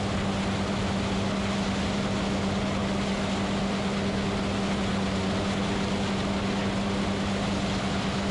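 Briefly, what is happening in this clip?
New Holland 38 flail chopper running at full speed, chopping corn stalks and blowing them into a chopper box.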